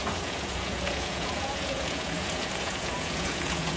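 Onion-tomato masala sizzling in ghee in an aluminium kadhai: a steady, even crackling hiss of the fried-down masala.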